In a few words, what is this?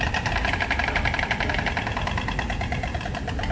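animal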